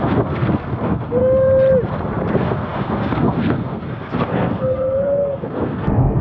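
Wind buffeting the microphone and spray splashing over a small sailing trimaran moving fast through choppy water. Twice a short held call like a shout rises above it, the louder one about a second in.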